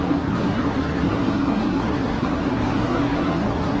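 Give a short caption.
Cessna 210D Centurion's six-cylinder engine and propeller in steady cruise, a constant drone with a strong low hum, mixed with the rush of airflow over a wing-mounted camera.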